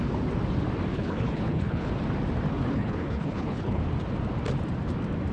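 Steady rushing of river water, with wind buffeting the microphone.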